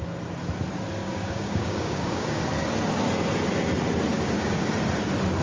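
Tour coach's diesel engine running steadily, a continuous low-pitched engine noise.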